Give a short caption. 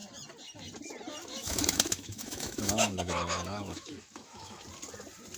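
Domestic pigeons cooing now and then in a loft.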